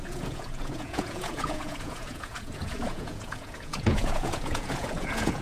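Bass being handled out of a boat's livewell into a mesh weigh-in bag: water splashing and dripping, small clicks and rustles, and a sharp thump about three and a half seconds in, the loudest sound.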